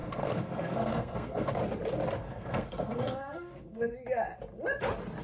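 Women's voices talking and laughing over each other, too indistinct to make out, with crackly rustling from a paper gift bag in the first half. A loud burst of laughter comes near the end.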